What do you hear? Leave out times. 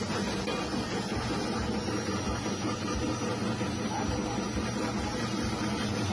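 Electric chip-slicing machine running steadily: its small 180-watt motor hums under the steady whirr of the spinning cutter as it slices potatoes into thin chips.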